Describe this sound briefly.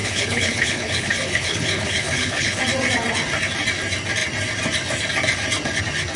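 Metal spoon stirring and scraping in a small glass dish, working a wet, grainy paste of caustic soda and salt into which acid has just been poured. It is a steady scratching with many small clicks of metal on glass.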